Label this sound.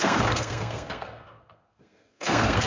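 pull starter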